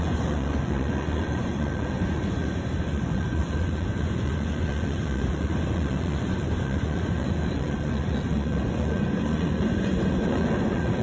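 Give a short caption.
Freight cars of a long train rolling past: a steady rumble of steel wheels on the rails, with a thin, steady high wheel squeal running through it.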